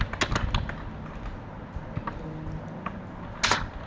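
Computer keyboard being typed on: a quick run of keystrokes in the first second, then a few scattered keypresses, one louder near the end.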